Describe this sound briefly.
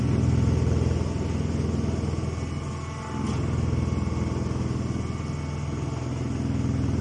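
Chopped straw pressing and bagging baler and its feed conveyor running.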